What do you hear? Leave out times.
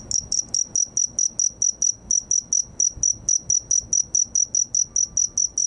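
Male cricket calling close to the microphone with its forewings raised.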